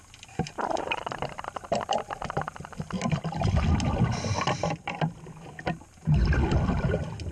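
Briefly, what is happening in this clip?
A diver breathing underwater through a regulator.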